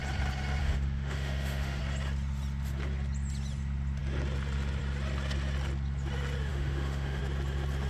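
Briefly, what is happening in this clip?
Electric motor and gear drivetrain of a Traxxas TRX4 K10 RC crawler whining as it crawls up rocks.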